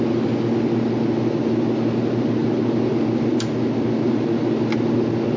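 Makeup air unit's blower running with a steady low hum. A sharp click comes about three and a half seconds in, and a fainter one about a second later.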